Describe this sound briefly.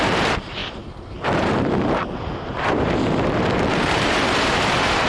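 Wind buffeting the camera microphone as a mountain bike speeds downhill on asphalt.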